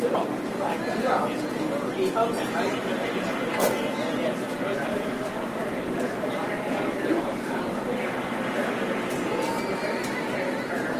Chicago O'Hare International Airport (ORD), Bessie Coleman Dr, Chicago, IL, USA - Stefani's Tuscan Café ambience
World Listening Day recording of the café ambience before boarding